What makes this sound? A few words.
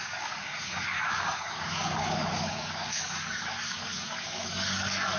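insect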